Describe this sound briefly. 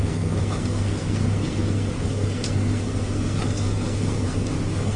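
Brushtail possum chewing a piece of apple: faint, irregular small clicks and crunches over a steady low hum.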